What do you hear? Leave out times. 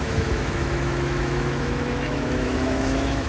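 A procession of cars driving slowly past, their engines running steadily, with a few engine tones rising gently as the cars pull through and away.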